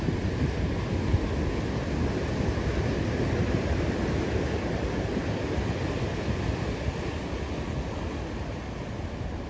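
Ocean surf breaking and washing in as a continuous roar of whitewater, with wind buffeting the microphone.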